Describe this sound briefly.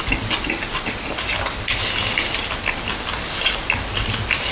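A person chewing a mouthful of soft baked turnip au gratin.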